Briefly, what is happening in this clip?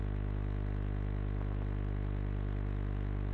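Loud, steady buzz made of a stack of evenly spaced pitches, coming from the FPV quadcopter as it rests on the ground before take-off.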